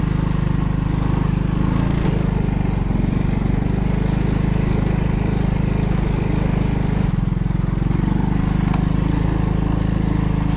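A small engine running steadily. Its pitch changes a couple of times, and there is a short drop just before the end, as from a vehicle being ridden.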